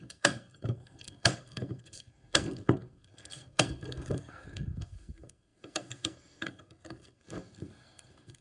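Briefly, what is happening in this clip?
Flat-head screwdriver prying at a hard plastic BottleLox security cap on a bottle neck: irregular sharp clicks and knocks of the metal blade on the plastic, coming in short clusters with pauses between.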